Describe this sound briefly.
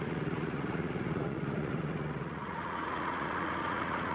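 Peterbilt semi trucks' diesel engines running.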